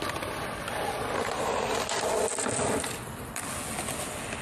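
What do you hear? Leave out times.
Skateboard wheels rolling over rough asphalt in several passes that swell and fade, with a few sharp clacks of the board popping and landing.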